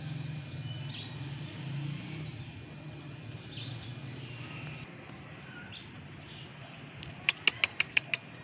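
Birds chirping over a steady low hum: a few faint short chirps, then a quick run of six sharp chirps near the end.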